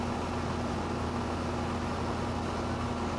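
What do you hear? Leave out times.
Air-conditioning unit running with a steady, unchanging drone and a constant low hum.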